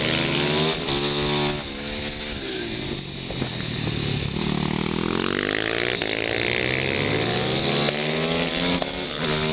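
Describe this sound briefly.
Supermoto motorcycle engine heard from on board, accelerating hard and shifting up, the engine note climbing and dropping back over and over as it is ridden around a track.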